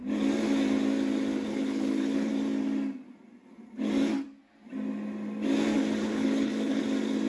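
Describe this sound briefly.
Norfolk & Western J-class 611 steam locomotive's whistle blown by hand on its cord in about six blasts, some long and some short. Each blast is a deep, steady chord with a rush of steam hiss.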